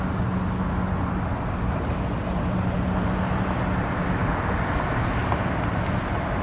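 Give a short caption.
Outdoor ambience: a faint, thin, high insect trill over a steady low rumble.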